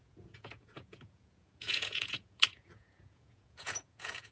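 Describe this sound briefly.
Small craft pieces and plastic zip packets being handled on a table.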